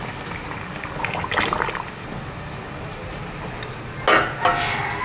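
Soup broth bubbling faintly at a boil in a stainless steel pot. About three and a half seconds in there is a sharp metallic clank against the pot with a brief ring, followed by a lighter knock.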